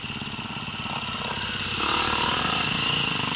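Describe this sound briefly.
Off-road vehicle engine running under way.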